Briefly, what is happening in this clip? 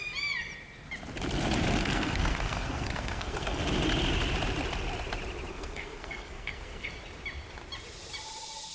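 A flock of pigeons and doves, with birds giving series of short, arching, nasal calls in several bursts.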